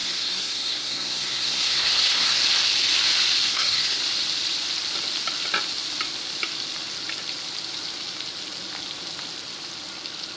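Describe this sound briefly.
Pieces of katla fish shallow-frying in hot oil in a metal kadai.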